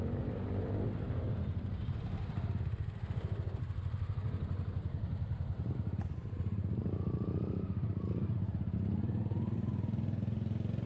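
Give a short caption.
Motorcycle engine running steadily while riding.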